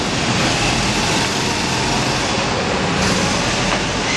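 Go-kart engines running: a steady, loud mechanical drone with no break.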